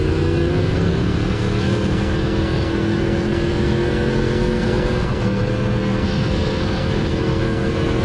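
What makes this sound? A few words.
motorcycle engine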